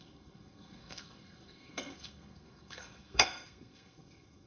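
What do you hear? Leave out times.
Tableware clinking and knocking at a meal: about a dozen short, sharp clinks and knocks scattered at irregular intervals.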